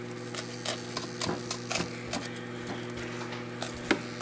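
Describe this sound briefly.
A metal fork clicking and scraping against chicken wings and a perforated plastic air fryer basket, giving a few scattered sharp clicks.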